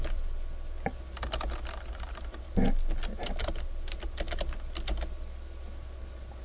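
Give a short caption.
Typing on a computer keyboard.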